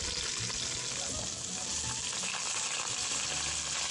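Fish pan-frying in hot oil, a steady sizzle with scattered small crackles; the oil is hot enough to crisp the skin.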